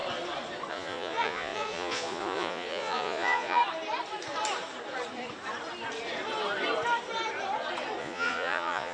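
Several people's voices talking and calling out over one another with no clear words, with a couple of brief sharp knocks about two and four and a half seconds in.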